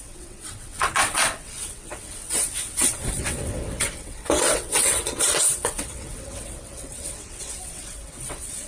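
A spoon tapping and clinking against a bowl while breadcrumbs are spooned into the meatball mix: three quick taps about half a second in, then four louder taps around four and a half seconds in.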